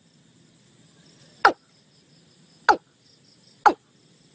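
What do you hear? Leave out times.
Watercock (ayam-ayaman) call recording used as a hunting caller.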